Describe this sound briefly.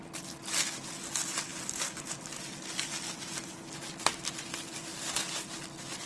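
Tissue paper and plastic wrapping crinkling and rustling as a tarot deck is unwrapped by hand.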